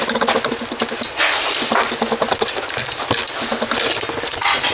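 American Bulldog's paws and claws scrabbling and scuffing on carpet as it pounces about, with many small clicks and knocks and a louder thump near the end.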